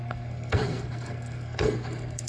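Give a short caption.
Kitchen shears cutting through a raw chicken's backbone and rib bones: irregular sharp crunching snips, coming in clusters with long pauses between. A steady low hum runs underneath.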